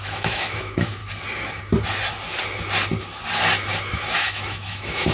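Yeast dough being kneaded by hand on a floured stone countertop: soft rubbing and pressing with a few short dull knocks, the clearest about two seconds in.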